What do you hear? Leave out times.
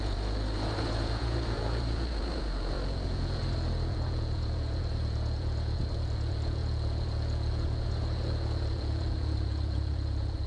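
Husky A-1C light aircraft's piston engine and propeller running at idle on the ground, a steady drone.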